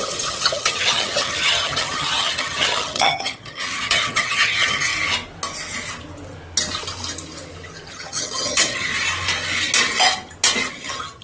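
Water poured from a steel tumbler into a steel pressure cooker over fried dal, rice and vegetables, then a steel spoon stirring the mix, knocking and clinking against the cooker's sides.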